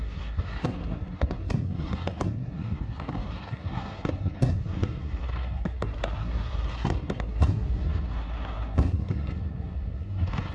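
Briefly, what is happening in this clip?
Aerial fireworks display.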